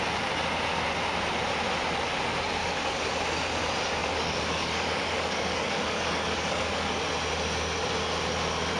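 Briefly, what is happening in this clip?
Tennant 385 ride-on floor sweeper's LP-gas engine running steadily as the machine drives, a low engine hum under a loud, even rushing noise.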